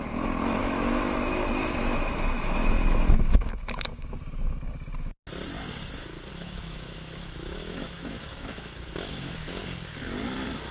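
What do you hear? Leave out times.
Dirt bike engine revving up and down as it is ridden hard on a trail, heard from an onboard camera, with clattering and scraping knocks and a few sharp loud hits. The sound breaks off abruptly and resumes several times as clips cut.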